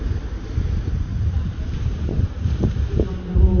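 Wind buffeting the microphone over the steady rush of water gushing from a pump's delivery pipe and splashing into a storage tank.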